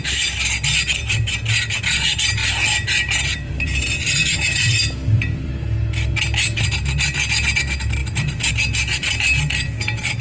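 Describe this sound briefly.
A steel screwdriver scraping the inside of a car brake drum in rapid, rasping strokes, with a few brief pauses.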